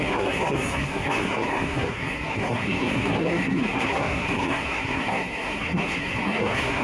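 Tezgam express train running along the track, heard from its coach: a steady rumble of wheels on rails with scattered light clicks, and one sharp knock about five and a half seconds in.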